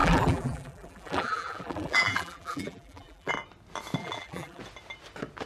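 A heavy thud, then a run of knocks and clinks of glass and crockery, one clink about one and a half seconds in ringing briefly, dying away to small clicks.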